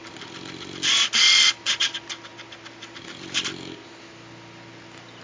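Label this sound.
dog snoring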